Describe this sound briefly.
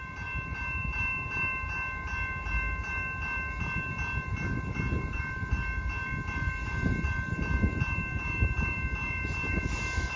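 Railway level-crossing warning bell ringing continuously, its ringing tones held steady throughout, over an uneven low rumble.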